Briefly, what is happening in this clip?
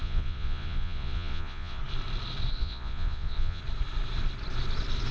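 Mountain cart rolling downhill on a gravel road: a steady rumble and rattle of the tyres on loose gravel mixed with wind, muffled by the GoPro's closed waterproof housing.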